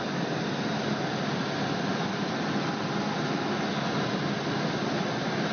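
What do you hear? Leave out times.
A Cessna 172SP's four-cylinder Lycoming IO-360 engine and propeller running steadily in flight, heard from inside the cabin with airflow noise.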